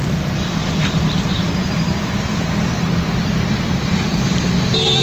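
Outdoor background noise with a steady low hum, and a brief pitched tone lasting about a second, starting about four and a half seconds in.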